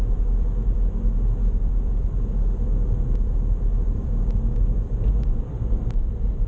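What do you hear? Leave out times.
Steady low rumble of road and engine noise heard from inside the cabin of a car driving at city-street speed.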